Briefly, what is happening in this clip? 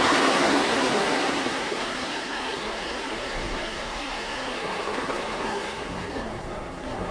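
Ocean surf: small waves breaking and washing up a sandy beach.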